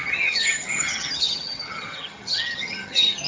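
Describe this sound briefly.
Garden songbirds calling and singing faintly: a steady run of short, high chirps mixed with twittering, warbling phrases.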